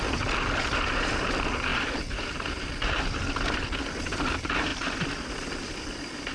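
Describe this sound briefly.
Mountain bike descending a dirt trail: tyres rolling and rattling over the ground, with wind buffeting the GoPro's microphone as a steady rumble. The tyre noise breaks off briefly several times through the run.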